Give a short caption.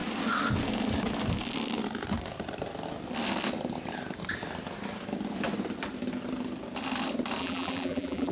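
A small battery toy's motor buzzing steadily, with scattered clicks, knocks and rattles throughout.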